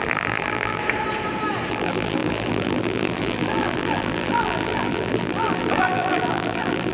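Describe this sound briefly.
Background noise of an indoor swimming-pool hall: several people talking at once over a steady wash of noise, mixed with the splashing of freestyle swimmers.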